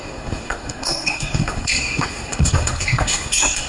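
Table tennis serve and rally: the ball clicking sharply off the rackets and table in quick succession, the loudest hit about two seconds in, with players' shoes squeaking on the court floor.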